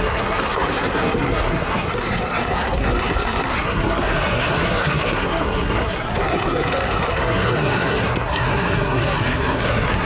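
Steady rush and splash of water along the hull of a J24 keelboat sailing under way.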